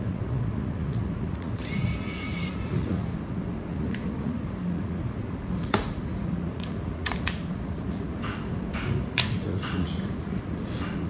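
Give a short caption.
Light clicks and taps of small drone parts and hand tools being handled on a tabletop during a video-transmitter swap.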